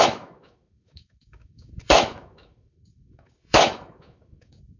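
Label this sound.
pistol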